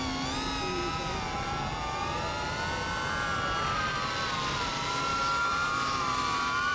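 Brushless motors and propellers of a 5-inch FPV quadcopter whining in flight under the load of a 12,000 mAh battery, the pitch wavering up and down with throttle changes, over steady wind noise.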